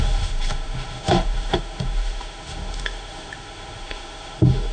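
Metal mesh front grill of a Soundcore Motion 300 speaker being lifted off its clip-in fastenings and handled. There are two sharp clicks, one about a second in and a louder one near the end, with a few small ticks between.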